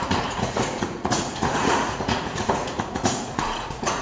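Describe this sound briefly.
Automated pneumatic assembly machine running: rapid clattering of its slides and actuators.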